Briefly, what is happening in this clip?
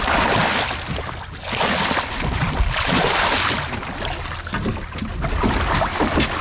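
Sea water splashing and sloshing at the side of a small boat as a hooked tope thrashes beside the landing net.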